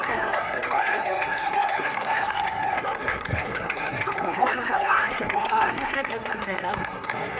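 Several people's voices talking and calling out over each other close by, a steady run of overlapping chatter.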